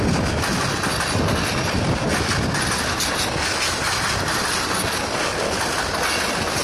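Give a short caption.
CSX freight train's cars, covered hoppers and boxcars, rolling past at close range: a steady, loud wheel-on-rail noise with many short knocks.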